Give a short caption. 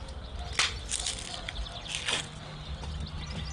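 Split kindling sticks knocking against the steel feed port of a drum-style wood stove as they are pushed in.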